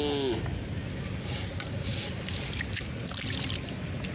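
Wet mud and water squelching and sloshing as a hand digs into a water-filled fish hole in the mud, with small sharp wet clicks and slaps. A cow's moo ends about half a second in.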